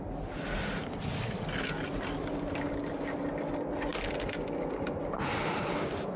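Fishing tackle being handled: a sharp click about three and a half seconds in, then a short rustling scrape that fades over about a second, over a faint steady low hum.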